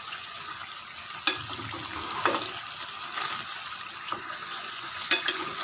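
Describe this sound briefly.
Stuffed brinjals sizzling steadily in oil in a kadhai, the water boiled off and the oil separating from the masala.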